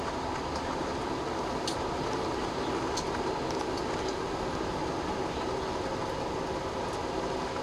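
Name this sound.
vehicle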